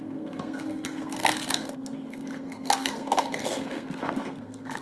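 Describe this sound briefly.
Panipuri being eaten: crisp, hollow fried puris cracking and crunching as they are broken open and bitten, with chewing, in irregular bursts. A faint steady hum lies underneath.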